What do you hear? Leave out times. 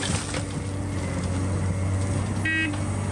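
Large hydraulic mining excavator's diesel engine running steadily while its bucket dumps dirt and rock into a dump truck bed, the load crashing and rattling into the steel body.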